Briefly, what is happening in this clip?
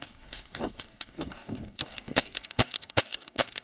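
Paintball markers firing.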